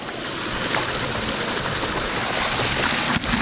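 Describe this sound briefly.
Small mountain waterfall splashing and rushing over mossy rocks close to the microphone, a steady wash of water.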